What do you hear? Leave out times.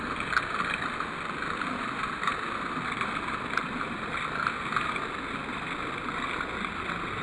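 Thin streams of water from a stone fountain's spouts splashing steadily into the pool of its basin, a continuous hiss flecked with small drip-like patters.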